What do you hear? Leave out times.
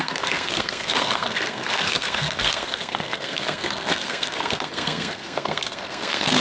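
Paper bags rustling and crinkling as French fries, potato bites and fried chicken pieces are shaken out onto a plastic tray, with many small clicks and taps of the food landing.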